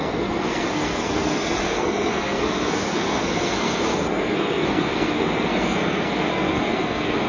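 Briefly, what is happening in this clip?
Stationary locomotive running at the platform: a loud, steady mechanical drone and hiss that does not let up.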